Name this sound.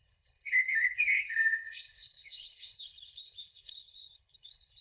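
bird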